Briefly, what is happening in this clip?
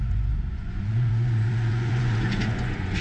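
Car engine pulling hard in a lower gear, heard from the cabin with the window open.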